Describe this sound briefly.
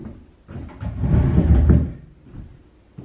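Hinged wooden closet doors being pulled open, with a few small knocks.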